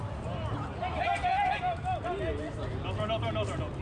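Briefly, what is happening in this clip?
Players and spectators calling out and chatting across a softball field, with no clear words.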